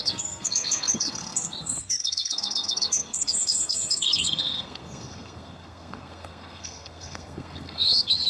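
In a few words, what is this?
songbird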